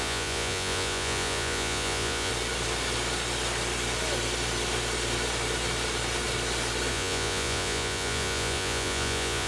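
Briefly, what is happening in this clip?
Truck-mounted borewell drilling rig running steadily, a loud even machine noise with a few steady tones.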